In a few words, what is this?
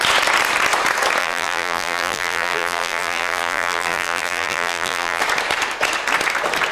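audience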